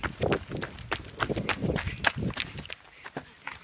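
Quick footsteps on a concrete sidewalk, with handling bumps from the phone being carried; the steps thin out near the end.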